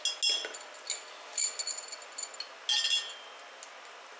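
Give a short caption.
Metal valve stem installation tool clinking against a small tractor wheel rim as it is fitted to a new valve stem.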